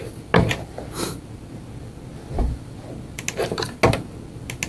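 A few faint, short clicks and taps in a quiet small room, the loudest about half a second in and about four seconds in, with a quick run of lighter ones just before the second.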